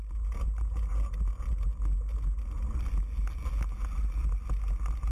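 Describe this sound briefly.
Heavy wind rumble on the microphone of a mountain bike's handlebar-mounted camera as the bike descends a dirt trail, with steady rattling and knocking of the bike and tyres over the bumps.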